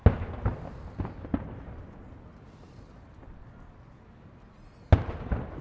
Norrmalm, Stockholm, Suecia - Gunshots
Canonades de fons.
Gunshots background.
Cañonazos de fondo.